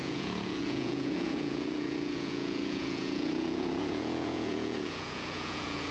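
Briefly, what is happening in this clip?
KTM 1290 Super Adventure R's V-twin engine, fitted with a Wings aftermarket exhaust, pulling up a rough, rocky track, its revs rising and falling as the throttle is worked.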